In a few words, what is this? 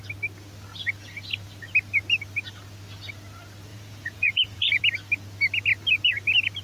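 chick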